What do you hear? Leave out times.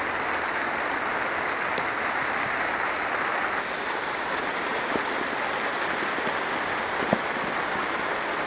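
Steady rain falling on the plastic sheeting of a PVC-framed greenhouse, heard from inside as an even hiss.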